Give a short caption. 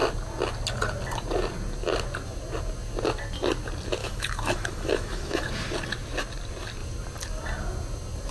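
Close-miked crunching and chewing of raw cucumber chunks, with wet mouth clicks, bite after bite.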